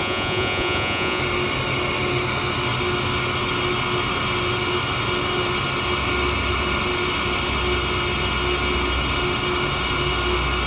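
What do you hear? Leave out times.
Reid 2-C surface grinder running with its grinding wheel spinning free over the chuck: a steady machine hum with several constant high tones.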